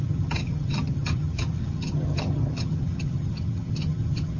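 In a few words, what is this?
computer clicks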